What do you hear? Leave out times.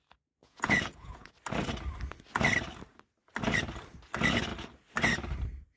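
Stihl MS 250 two-stroke chainsaw being pull-started on full choke: about a dozen quick yanks of the recoil starter cord, each a short rasping whirr as the engine turns over.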